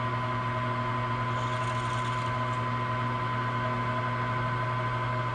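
Milling machine spindle motor running steadily at speed with a drill in its chuck, giving a steady hum, while a 5/32-inch hole is drilled by hand feed in a steel bearing retainer.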